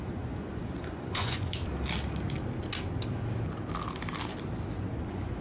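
Biting and chewing a crispy fried spring roll: a few short crunches through the middle, the sharpest about two and a half seconds in.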